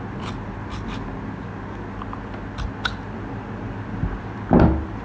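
Light metallic clicks and scrapes as the magazine is worked out of the grip of a steel Beretta M1935 pistol, then one sharp knock on a wooden table near the end.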